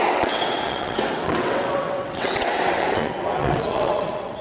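A squash rally: a string of sharp racket-and-ball hits, the ball cracking off the court walls, with athletic shoes squeaking on the wooden court floor in short high squeals.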